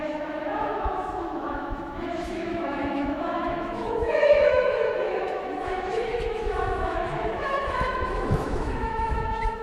Lisboa, Igreja de Loreto Christmas
Christmas choir concert part 2
Portugal, European Union